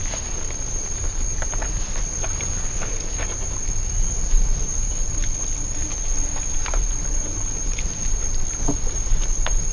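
A person eating with their hands from a leaf: scattered small clicks and crackles of handling and chewing food, over a steady high-pitched whine and a low hum.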